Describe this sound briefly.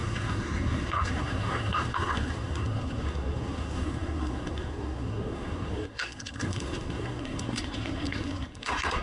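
Kitchen work sounds.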